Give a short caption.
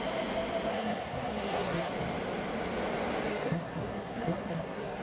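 JR West 683 series 4000 limited-express electric train pulling out and accelerating past.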